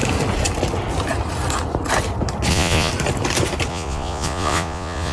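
Gloved hand pressing and firming potting soil around a bean seedling in a plastic pot: a few soft crunches and rustles.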